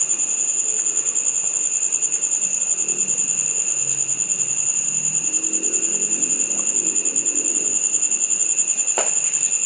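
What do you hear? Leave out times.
Night insects chirring steadily.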